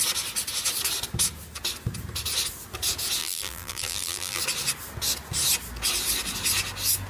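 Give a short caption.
Broad felt-tip marker scratching across paper in a run of short strokes as large letters are written by hand.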